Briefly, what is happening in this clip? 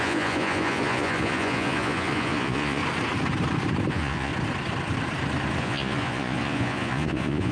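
Heavy diesel truck engine running steadily.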